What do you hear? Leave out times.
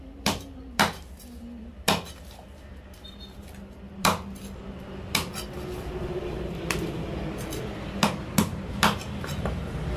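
A large steel knife scraping the scales off a catla fish on a wooden chopping block, with about ten sharp, irregular knocks and clinks of the blade against the fish and block.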